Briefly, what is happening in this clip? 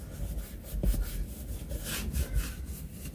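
A detailing brush scrubbing a leather car seat wet with leather cleaner, a scratchy rubbing in quick, irregular back-and-forth strokes as the bristles work into the seams and perforations.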